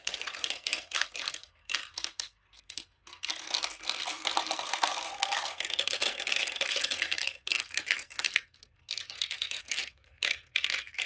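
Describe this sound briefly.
Glass marbles clattering and clicking through a clear plastic marble run, dropping down tubes and rattling along curved chutes and past paddle wheels.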